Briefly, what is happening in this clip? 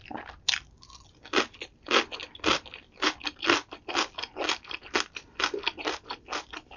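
Close-miked crunching and chewing of crispy fried food, a rapid, irregular run of sharp crackles with each bite.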